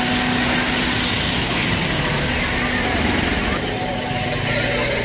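A small car driving past on a wet street, over a steady background hum.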